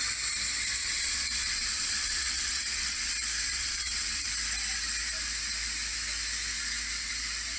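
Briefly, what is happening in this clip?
Loud, high-pitched brake and wheel squeal from a TER multiple-unit train braking to a stop at the platform. Several shrill tones are held together and fade slowly as the train comes to rest.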